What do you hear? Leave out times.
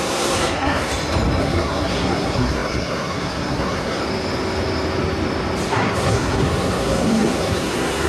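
CNC metal spinning machine running, its forming roller pressed against a spinning sheet-metal disc and shaping it over the mandrel into a cone, giving a steady rasping, scraping noise.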